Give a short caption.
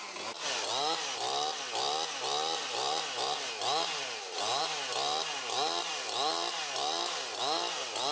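Two-stroke petrol chainsaw running and cutting into a log.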